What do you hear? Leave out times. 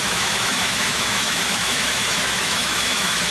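Steady rush of running water, even throughout, with a faint high whine running through it and a few small clicks.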